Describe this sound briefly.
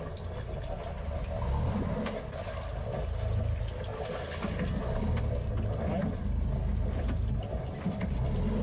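A sailboat's inboard engine running at low speed while docking, its low rumble rising and falling as the throttle is worked.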